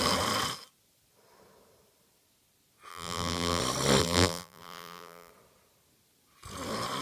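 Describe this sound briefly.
A person snoring in sleep.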